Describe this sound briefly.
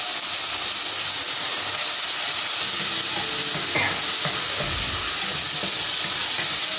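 Chicken pieces and mushrooms sizzling steadily in a non-stick wok, stirred with a wooden spatula that knocks against the pan a few times.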